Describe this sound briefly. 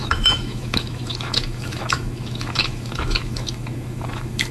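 Close-miked chewing of tender pork roast, with many small mouth clicks and a few louder knocks, over a steady low hum.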